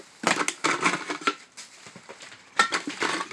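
Rummaging noise from small items being handled: irregular crinkling of plastic and a few short knocks and clinks.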